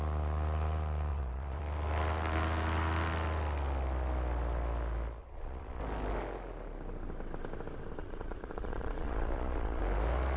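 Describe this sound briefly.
Powered paraglider (paramotor) engine and propeller running in low flight.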